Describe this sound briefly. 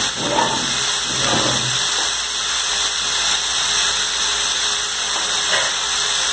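Diced bell peppers, onion and garlic sizzling steadily in oil in a frying pan, softening on the heat.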